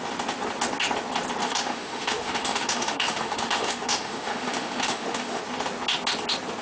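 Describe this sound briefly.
A cat pawing at soapy water in a kitchen sink.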